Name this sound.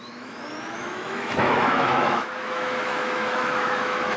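vacuum cleaner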